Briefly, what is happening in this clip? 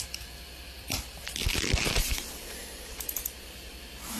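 Close handling noise.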